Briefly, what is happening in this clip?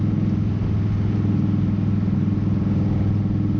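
Cruiser motorcycle's engine running steadily at highway cruising speed, heard from the rider's seat together with wind rush.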